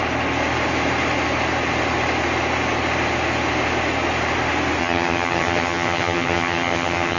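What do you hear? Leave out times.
SANY truck crane's diesel engine running steadily, a low, even drone that holds the same pitch and level throughout.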